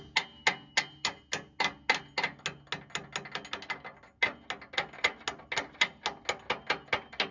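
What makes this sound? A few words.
hammer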